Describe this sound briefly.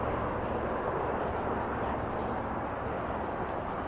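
Outdoor field ambience: a steady wash of noise with the distant, indistinct chatter of players gathered on the sidelines.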